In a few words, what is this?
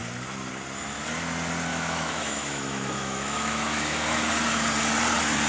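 ATV engine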